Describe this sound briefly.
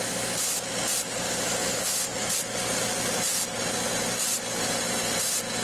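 Drillcom RD22 rock drill hammering steadily into bedrock, a rapid continuous stream of percussive blows, over the steady drone of the tractor's engine driving it.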